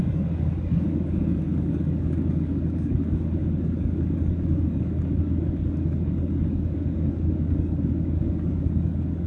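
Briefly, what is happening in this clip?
Steady jet cabin noise inside a Boeing 737-700 in its climb after takeoff, heard from a seat over the wing: an even, low rumble of the CFM56 engines and the airflow past the fuselage.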